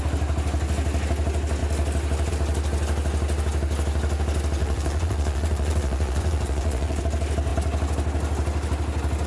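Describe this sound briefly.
Portable rice milling machine running steadily under its engine. A loud, unbroken drone with a deep hum.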